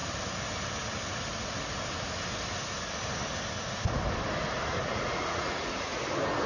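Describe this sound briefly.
Jet dragsters' turbine engines giving a loud, steady high-pitched whine.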